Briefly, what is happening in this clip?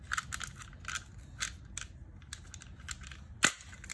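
Plastic case of a miniature circuit breaker being worked apart by hand: a run of small clicks, snaps and scrapes.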